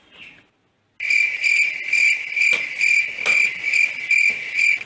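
Cricket chirping: a steady high trill pulsing a little over twice a second, starting about a second in and stopping abruptly near the end, with two sharp clicks in the middle.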